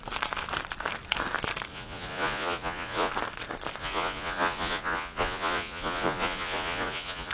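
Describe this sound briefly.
Dense, irregular crunching and crackling from a bicycle being ridden over snow and ice, mixed with the rustle of a handheld camera rubbing against clothing.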